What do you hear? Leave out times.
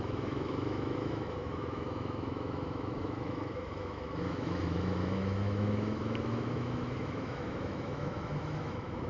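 Single-cylinder engine of a Yamaha FZ25 motorcycle running under way, heard from the rider's seat with road and wind noise.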